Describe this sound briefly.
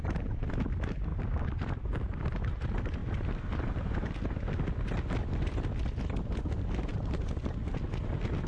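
Heavy, steady wind rush on the microphone of a Kymco Xciting 250i maxi-scooter being ridden at speed, with the scooter running underneath.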